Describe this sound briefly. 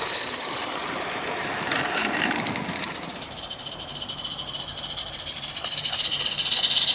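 Small live-steam garden-railway locomotives passing close by, their steam exhaust hissing.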